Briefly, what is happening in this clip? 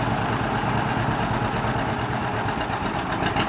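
1955 John Deere Model 50's two-cylinder engine running at low speed with an even, rapid exhaust beat as the tractor drives slowly.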